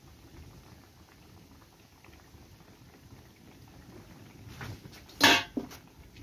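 Khajor dough frying in hot oil in a wok over a wood fire, a faint steady bubbling sizzle. About five and a half seconds in comes one loud sharp knock, followed by a smaller one.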